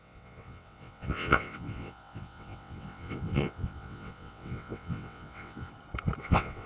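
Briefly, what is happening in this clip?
Scattered knocks and clicks.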